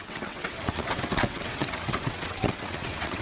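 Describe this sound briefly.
Heavy hail pelting down on pavement and parked cars: a loud, dense clatter of countless small impacts.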